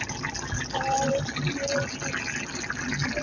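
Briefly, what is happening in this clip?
Pork adobo in its soy sauce and Pepsi sauce bubbling at a simmer in a pan, a dense crackle of small popping bubbles.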